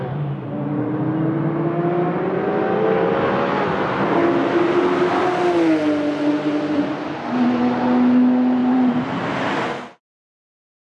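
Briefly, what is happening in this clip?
Porsche 997 GT3 flat-six engines at full throttle on track: one car accelerates hard through the gears.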